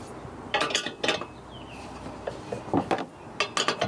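Steel combination wrench clinking against the nuts and steel bracket while tightening U-bolt nuts. Sharp metal clinks come in two clusters, about a second in and again about three seconds in.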